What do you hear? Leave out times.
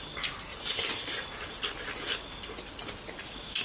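Irregular light clicks and clinks of a meal at the table: fingers and food against ceramic plates, with small knocks of dishes and serving spoons.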